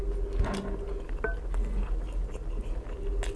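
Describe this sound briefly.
A man chewing and biting food close to the microphone as he eats borscht with a wooden spoon and bites of sausage, with many short sharp clicks scattered through it.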